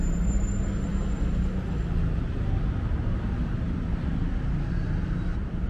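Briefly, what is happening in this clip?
Busy city road traffic, buses and cars: a steady low rumble of engines and tyres.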